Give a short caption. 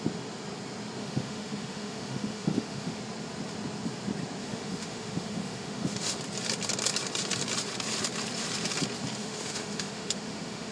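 Steady fan-like hum heard from inside a car cabin.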